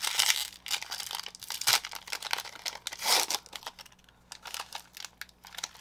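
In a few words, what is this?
card wrapper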